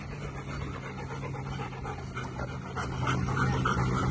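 A Rottweiler panting close by in quick soft breaths, faint at first and louder from about three seconds in, over a low steady hum.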